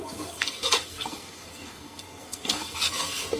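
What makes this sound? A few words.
spoon and pot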